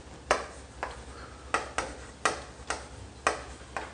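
Chalk tapping and knocking against a chalkboard as labels are written: a series of sharp, separate taps about every half second.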